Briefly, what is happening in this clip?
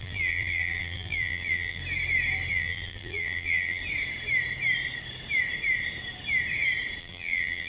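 Dense night chorus of insects in tropical riverside forest.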